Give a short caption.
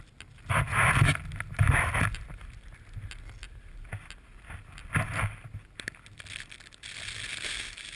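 A snowboard riding through deep powder: a low rush of board and snow, with scattered knocks and a hissing spray of snow.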